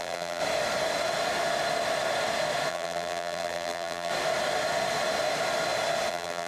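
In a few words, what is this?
hair dryer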